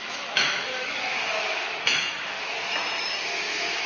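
Slat-chain conveyor line running with a steady rushing noise, broken by two sharp metallic knocks about a second and a half apart.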